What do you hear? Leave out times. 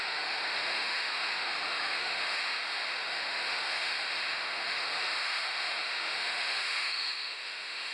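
Pet food production line machinery running, heard as a loud, steady hiss.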